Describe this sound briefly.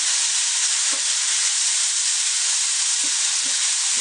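Udon noodles frying in butter or margarine in a non-stick frying pan, sizzling steadily, while a wooden spoon stirs them.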